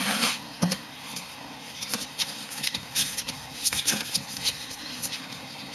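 A ferret's claws scrabbling and scratching on a cardboard box and a wooden floor as it moves about and scrambles out: a busy patch of scratching at the start, then scattered taps and scrapes.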